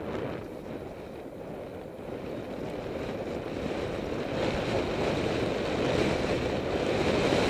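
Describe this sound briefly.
Wind rushing over a bicycle-mounted camera's microphone on a fast downhill descent, mixed with tyre noise on the road.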